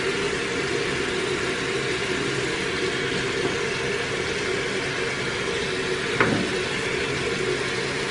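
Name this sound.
faucet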